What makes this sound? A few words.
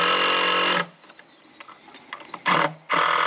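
power saw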